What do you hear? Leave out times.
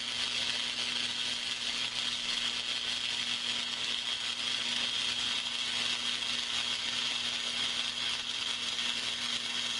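Flux-cored arc welding with .035 NR-211 self-shielded wire on a 240 V wire-feed welder, laying a root pass in a beveled steel V-groove over a backing strip.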